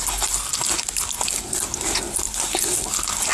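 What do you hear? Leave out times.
Close-miked chewing of dry Chinese loess clay: a dense, continuous run of small crisp crunches as the lumps break between the teeth.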